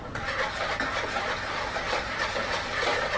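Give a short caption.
A utensil stirring cake batter in a mixing bowl.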